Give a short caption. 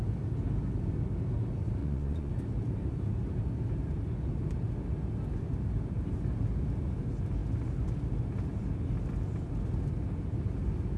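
Steady low rumble of jet airliner cabin noise from the engines and airframe while the plane moves along the ground before takeoff.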